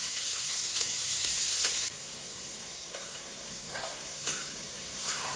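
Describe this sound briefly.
Green beans and sliced green chili peppers stir-fried in hot oil in a wok: a steady sizzle with the metal spatula scraping and clicking against the wok.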